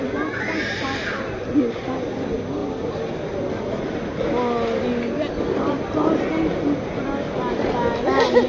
A young mother singing to his son in a little square of the neighbourhood of Gracia. 2008/12/13.12:54 a.m.
Barcelona, Spain